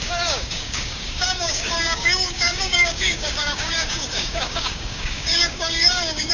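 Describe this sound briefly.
Speech: a voice talking over a steady low background rumble.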